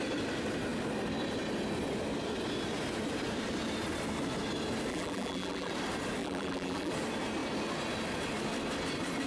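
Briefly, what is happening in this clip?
Freight train cars rolling past close by, steel wheels running on the rails with a steady high squeal over the rumble.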